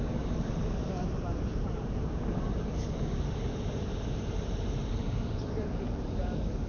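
Steady low rumble of street noise with faint voices in the background, from a packed crowd.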